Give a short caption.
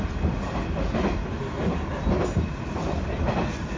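Inside the cabin of a JR East KiHa 110 series diesel railcar running along: a steady low engine and rolling drone, with frequent irregular clicks and knocks from the wheels on the track.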